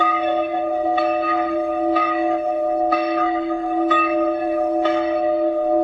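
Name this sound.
church bell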